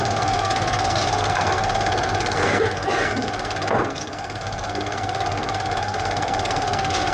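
Home-movie film projector running: a steady hum with a fast, even clatter of the film mechanism, broken by a few short knocks around the middle and near the end.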